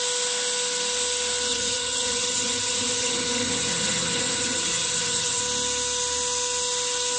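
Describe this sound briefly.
Small electric cleaning tool's motor running steadily: a constant whine with a rush of air from its nozzle.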